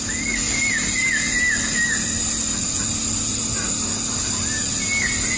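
Forest ambience: a steady high-pitched insect drone, with two short runs of four or five quick chirping call notes, one soon after the start and one near the end.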